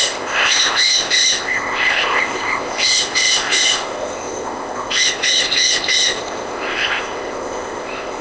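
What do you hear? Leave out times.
Several birds calling: scattered chirps and short whistled glides.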